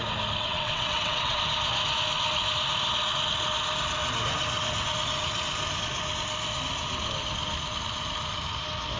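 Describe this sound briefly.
HO scale model train running on the layout, its sound-equipped diesel locomotive giving a steady engine hum.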